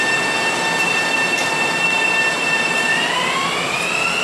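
Long Island Rail Road M7 electric multiple unit coming into the station: a steady high whine from its electric propulsion over a running rumble. About three seconds in, the whine glides upward in pitch.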